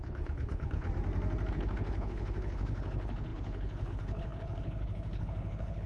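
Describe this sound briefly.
Mahindra JIVO 305DI compact tractor's diesel engine running under load while pulling a cultivator, with an even firing beat.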